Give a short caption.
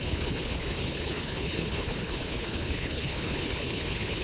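Small waterfall pouring into a stream: a steady, unbroken rush of falling water.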